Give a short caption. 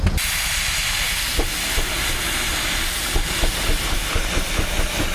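Baker steam traction engine working hard, its exhaust beating in a fast, heavy, even rhythm, a thumper.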